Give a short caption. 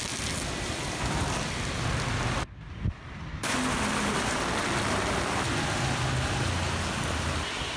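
Street traffic and rain noise in a string of short clips that cut off abruptly one after another.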